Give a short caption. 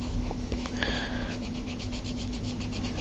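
Charcoal pencil scratching on paper in quick runs of back-and-forth shading strokes, with short pauses between runs. A steady low hum runs underneath.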